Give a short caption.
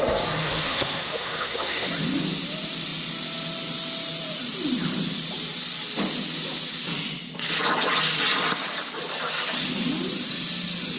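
CNC plasma cutter torch cutting sheet steel: a loud, steady hiss of the arc and its air jet.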